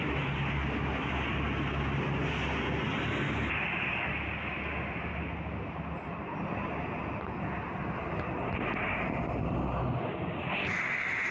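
Articulated city buses' engines running at a bus terminal platform, a steady low rumble under general traffic noise. The sound changes abruptly twice, about four seconds in and near the end.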